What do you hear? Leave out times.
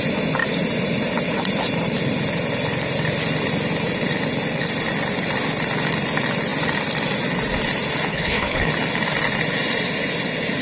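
Portable camping gas stove burning with a steady hiss under an aluminium pot of bubbling liquid, with a few light taps of a wooden spatula against the pot.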